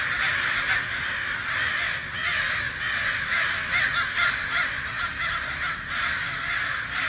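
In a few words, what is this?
bird flock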